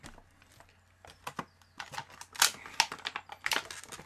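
Clear plastic packaging crinkling and clicking as a vinyl figure is unpacked from its box: a scatter of short, sharp crackles, sparse at first and busier in the second half.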